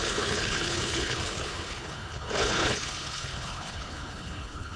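Electric fillet knife running as it cuts bluegill fillets on a cutting board: a steady buzz that surges briefly about two and a half seconds in, then carries on more quietly.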